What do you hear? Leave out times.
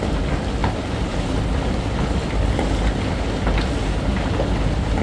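Steady rain falling: an even hiss with scattered sharp drop hits.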